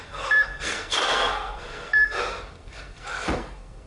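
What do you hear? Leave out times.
Hard breathing of a man doing two-arm kettlebell jerks with a pair of 20 kg kettlebells.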